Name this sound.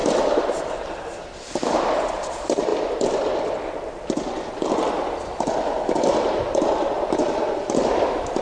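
tennis ball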